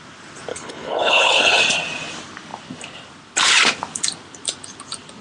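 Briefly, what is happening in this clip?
Tobacco pipe being puffed on while it is lit.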